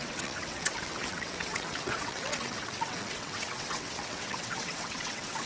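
Steady rush of water falling at a waterfall, with a few faint clicks.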